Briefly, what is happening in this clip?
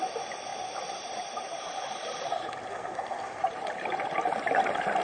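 Underwater water noise heard through a camera housing.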